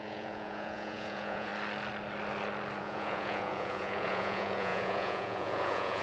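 Helicopter flying overhead: a steady engine hum with several held tones under a rushing noise. It grows a little louder through the middle and cuts off suddenly at the end.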